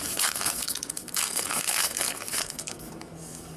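Shiny foil wrapper of a 2010 Panini Classics football card pack crinkling and crackling as it is torn open and pulled off the cards. The crackling is dense for about the first two and a half seconds, then dies down.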